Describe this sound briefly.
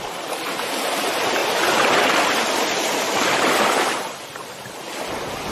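Sea waves surging and washing.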